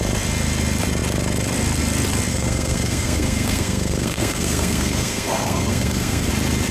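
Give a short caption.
Domestic cat purring close to the microphone: a steady low rumble that swells and fades with its breathing.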